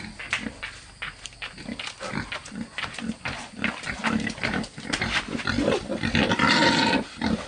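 Black pig confined in a wire cage, grunting in a steady run of short grunts, then letting out a loud squeal of about a second near the end as the cage is carried and set down.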